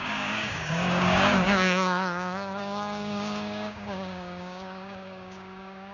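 Rally car at full throttle on a special stage: a loud rush as it passes close about a half to one and a half seconds in, then the engine note holds a steady high pitch and slowly fades as the car drives off down the stage.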